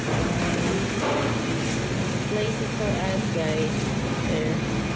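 Steady machine hum in a shop, with faint talk in the background and one sharp knock about half a second in.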